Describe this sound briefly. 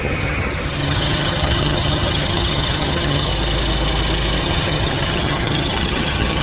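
Mercedes-Benz Unimog diesel engines running as the trucks drive off-road.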